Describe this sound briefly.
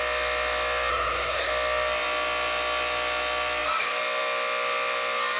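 Hydraulic pump of a 1/12-scale RC4WD Earth Digger 4200XL excavator, driven by an electric motor at high RPM, running with a steady, noisy whine.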